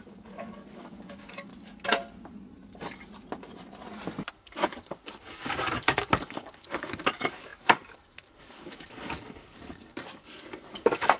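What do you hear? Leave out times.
Fire-cracked rock chips and stone rubble clattering and clinking as they are scooped up by hand and tossed into a plastic container.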